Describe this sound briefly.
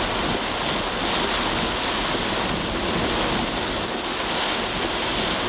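Heavy wind-driven rain and near-hurricane-force straight-line winds beating on a moving car. A loud, steady rush of rain and wind that swells and eases slightly, with no separate hits standing out.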